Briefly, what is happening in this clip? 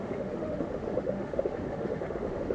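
Steady bubbling and trickling water from aquarium filters and air stones, with a low steady pump hum underneath.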